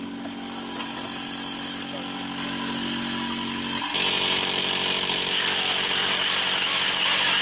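A spraying rig's motor runs steadily while sealant is sprayed. About four seconds in this cuts to a louder, harsher electric paddle mixer stirring a bucket of bitumen-type sealant.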